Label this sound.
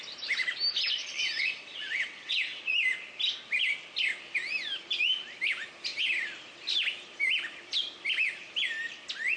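birds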